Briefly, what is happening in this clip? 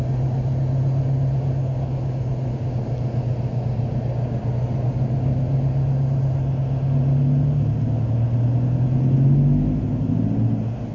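Car engine hum and road noise heard from inside the cabin while driving slowly in traffic; the low hum shifts in pitch a few times as the car speeds up and slows.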